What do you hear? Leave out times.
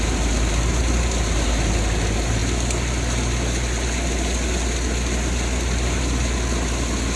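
Fast, muddy stream water rushing over rocks.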